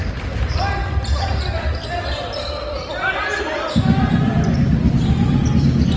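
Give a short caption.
Basketball game in a reverberant gym: the ball bouncing on the wooden court, sneakers squeaking, and players and spectators calling out.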